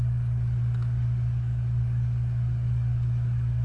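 A steady low hum, strong and unchanging, with one faint click about a second in.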